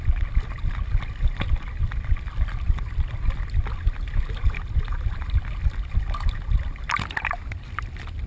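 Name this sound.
dog swimming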